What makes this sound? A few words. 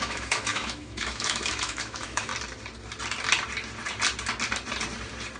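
plastic wrapping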